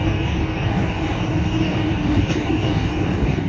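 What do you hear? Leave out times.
MÁV Class V43 electric locomotives and passenger coaches rolling slowly through the station: a steady hum of the locomotive's motors and blowers over wheel-on-rail noise.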